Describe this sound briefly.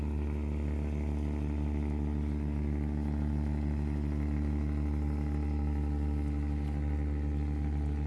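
Boat engine running steadily as a boat motors past on the water.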